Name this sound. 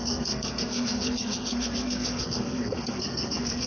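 insect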